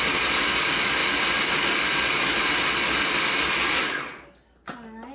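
Food processor motor running steadily while it blends a cauliflower and pumpkin mixture, then switched off about three and a half seconds in and quickly spinning down.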